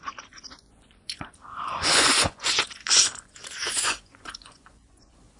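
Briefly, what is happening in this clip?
Close-miked wet chewing of a big pork momo dumpling dipped in chilli sauce.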